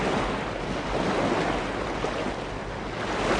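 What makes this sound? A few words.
ocean waves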